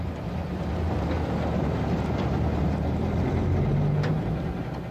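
Vintage car engine running at low speed, a steady low hum that swells and then fades over a few seconds, with a few faint ticks.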